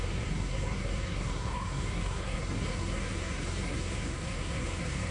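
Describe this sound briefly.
Vehicle engine running steadily with a low hum, heard from inside the cabin as it drives a winding hill road.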